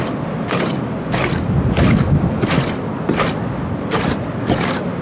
Sound effects > Natural elements and explosions
Experiment in which the spines of a cactus are scraped on the street.